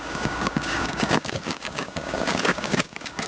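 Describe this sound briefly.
Cardboard shipping box being handled and opened: irregular scraping, rustling and knocks close to the microphone.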